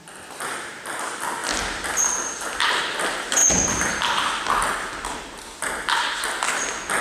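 Table tennis rally: the celluloid ball clicking off rubber-faced bats and the table in quick succession, roughly two hits a second, each hit echoing in a large sports hall. It starts under half a second in, with a few short high squeaks among the hits.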